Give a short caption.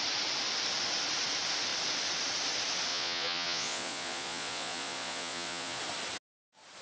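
Steady, close rush of a tiered waterfall cascading down rock steps into a pool.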